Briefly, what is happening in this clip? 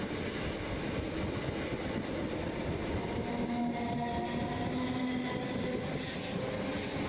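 Greater Anglia Class 321 electric multiple unit pulling away and accelerating past.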